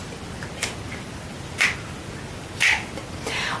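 Finger snaps, three of them evenly spaced about a second apart, keeping a slow beat.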